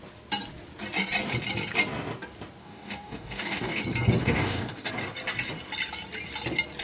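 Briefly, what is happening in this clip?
Metal wire whisk stirring a thin, watery flaxseed mixture in a ceramic dish: irregular swishing and scraping, with light clinks of the wires against the dish.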